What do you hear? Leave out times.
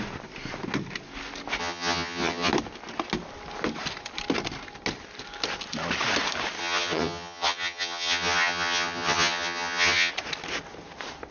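Tarp and camping gear rustling and crinkling as they are packed up in a hurry, with many sharp clicks and knocks scattered through it.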